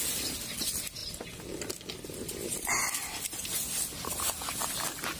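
Dry grass and reed stalks rustling and crackling as they are pushed aside and handled, a busy run of small crackles with a brief louder scrape about two and a half seconds in.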